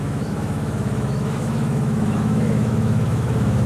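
A low engine running steadily at idle with a fast, even throb, growing a little louder about halfway through.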